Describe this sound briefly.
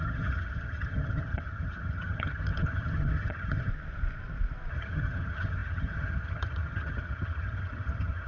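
Whitewater river rushing and splashing around a paddled kayak, heard from a camera on the kayak's deck.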